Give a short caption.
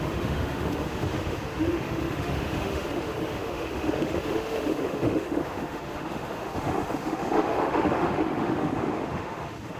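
Wind buffeting the microphone on a moving motor scooter, over the running of small scooter engines, rising and falling unevenly.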